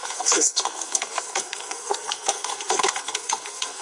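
Computer keyboard typing: quick, irregular key clicks, several a second.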